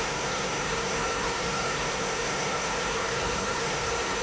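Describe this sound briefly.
Motor of a radio-controlled model aircraft running steadily in flight, heard through its onboard camera's microphone: a loud, unchanging whine over a constant rush of noise.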